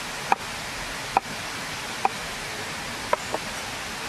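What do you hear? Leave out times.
Broad cleaver-style chef's knife chopping boletus mushrooms on a wooden cutting board.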